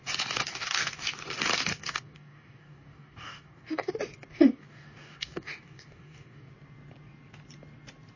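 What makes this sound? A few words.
plastic wrapper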